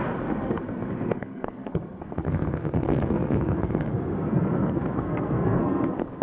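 Aerial fireworks shells bursting: a series of sharp bangs and crackles that thicken about two and a half seconds in into a dense, continuous rumble of overlapping bursts.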